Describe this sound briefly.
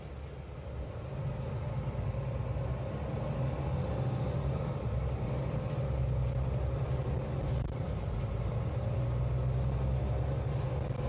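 City bus running, heard from inside the passenger cabin.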